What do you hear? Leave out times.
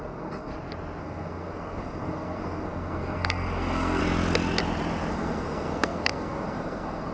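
Steady road traffic noise with scattered sharp clicks and knocks.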